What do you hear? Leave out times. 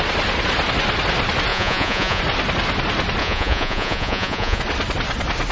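Steady white noise played as a sleep aid: an even hiss that does not change.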